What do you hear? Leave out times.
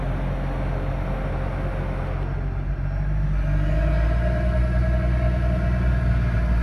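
JCB 722 articulated dump truck's diesel engine running steadily as the hydraulic rams lift the tipper body.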